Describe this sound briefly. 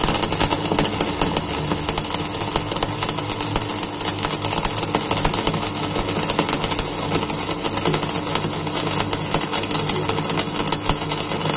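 Stick (arc) welding: the electric arc crackling and hissing steadily.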